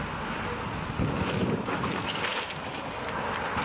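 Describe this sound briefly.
Cars passing close by on the street, tyres on asphalt, over the noise of a brick wall being demolished.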